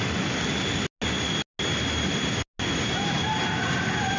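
Steady rush of a small river flowing over a low ledge and stones, cut off by three short dropouts between about one and three seconds in.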